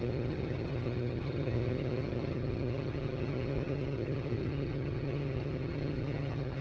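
Taotao Zummer scooter's small four-stroke engine running steadily at cruising speed, heard from the rider's seat. Its pitch shifts slightly about halfway through.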